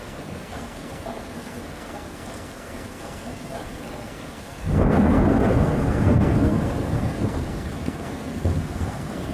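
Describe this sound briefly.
Steady rain with thunder: low rumbles swell and fade.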